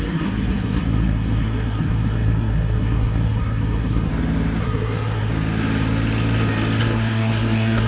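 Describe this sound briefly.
Kioti tractor's diesel engine running steadily.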